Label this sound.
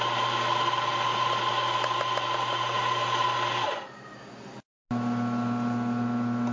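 electric motor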